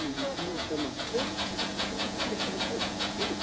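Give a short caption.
Electric animal-feed mixing machine running.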